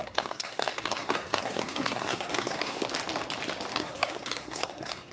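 Audience applauding with many hands clapping, thinning out and dying away near the end.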